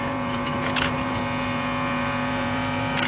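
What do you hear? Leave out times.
A steady hum of several fixed tones that stay unchanged in pitch, with a few faint clicks.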